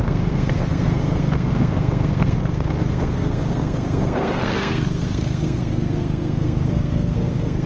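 Motorcycle engines running steadily at highway speed with wind rushing over the microphone, from Harley-Davidson X440 single-cylinder bikes riding side by side. A brief swell of rushing noise comes about four and a half seconds in.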